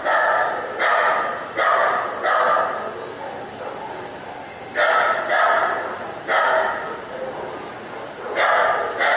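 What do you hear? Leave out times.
Shelter dogs barking in a kennel: about a dozen sharp barks in three bouts, each bark echoing briefly off the hard kennel walls.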